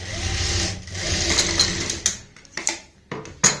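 Industrial single-needle sewing machine stitching pleats down in cotton fabric, running in two bursts of about a second each, then a few short stitch bursts and sharp clicks near the end.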